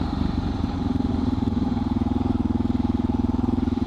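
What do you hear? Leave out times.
On-board sound of a Suzuki DR650 supermoto's single-cylinder engine running at road speed, shifting in tone as the bike slows.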